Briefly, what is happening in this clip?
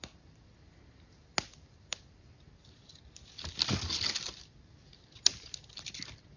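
Dry twigs and kindling of a small, newly lit campfire giving scattered sharp snaps and crackles.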